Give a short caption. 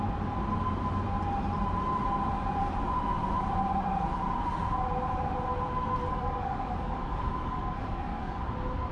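Steady low rumble of distant city traffic.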